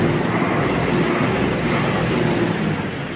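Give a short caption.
Motor vehicle engines running steadily in traffic.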